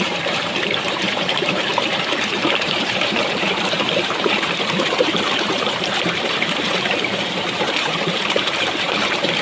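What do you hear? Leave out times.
Shallow rocky stream trickling steadily over stones.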